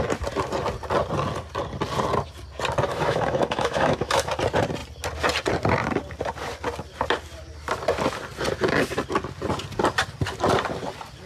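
A puppy playing with a plastic ball and toys: irregular scuffling, knocks and thumps from paws and ball, with one sharper knock a little past halfway.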